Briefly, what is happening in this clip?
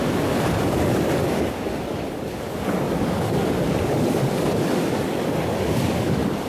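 Sea waves breaking and washing onto the shore.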